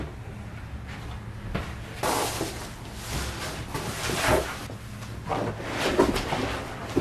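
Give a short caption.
A thick quilted comforter being handled and shifted on a bed: fabric rustling and swishing in several bursts, with a few soft knocks.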